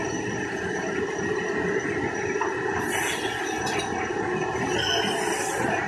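Automatic plastic-film facial tissue packing machine running: a steady, dense mechanical rattle from its conveyors and drives, with a hiss joining about two and a half seconds in.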